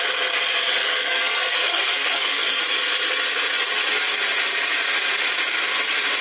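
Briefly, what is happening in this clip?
Tiny model band saw running steadily, its small battery-powered DC motor and 3:1 spur gear reduction giving an even whir.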